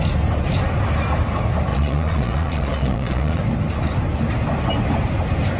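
Freight train cars rolling past on the rails, a steady, even noise of steel wheels on track.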